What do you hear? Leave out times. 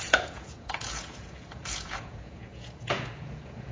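Hand wrench clicking sharply and irregularly as the intake manifold fasteners are torqued down to spec, with a few louder clicks among softer ticks.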